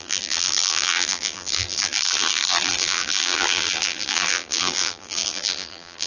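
Foil wrapper of a 2018 Topps Stadium Club baseball card pack being torn open and crumpled by hand: a dense crinkling crackle that thins out near the end.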